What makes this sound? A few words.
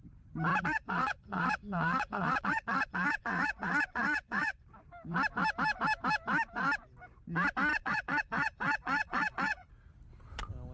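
goose call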